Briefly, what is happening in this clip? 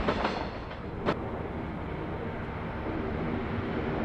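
A loaded container freight train of Koki flatcars rolls past close by, its wheels clattering over the rail joints in a dense, rapid clickety-clack.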